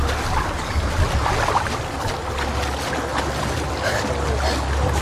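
Shallow forest stream running over rocks, a steady rush of water, with a low steady hum beneath it.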